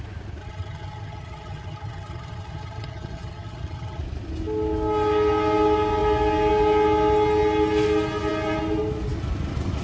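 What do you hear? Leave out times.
KAI CC204 diesel-electric locomotive approaching with its multi-tone air horn sounding.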